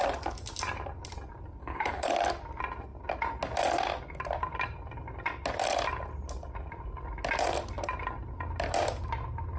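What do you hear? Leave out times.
Marbles rolling down a carved wooden track with a wavy groove, a low rumble under them, knocking against the curves and clacking as they drop into a plastic toy dump truck's bed.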